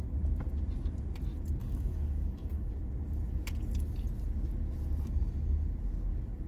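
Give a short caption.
Car driving on a paved road, heard from inside the cabin: a steady low rumble of tyres and engine.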